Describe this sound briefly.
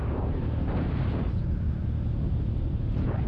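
Heavy wind noise buffeting the microphone at road speed, with the KTM 450 EXC-F's single-cylinder four-stroke engine running steadily underneath.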